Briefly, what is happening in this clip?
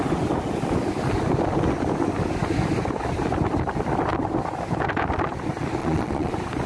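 Strong wind buffeting the phone's microphone, over rough surf breaking on a sandy beach. The noise is steady and dense.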